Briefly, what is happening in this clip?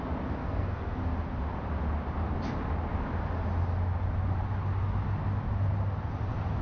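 Steady road traffic noise: a continuous wash of passing cars and trucks with a low engine drone that shifts as vehicles go by.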